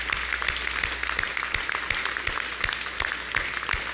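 A crowd applauding, with loud, irregular single hand claps standing out close to the microphone.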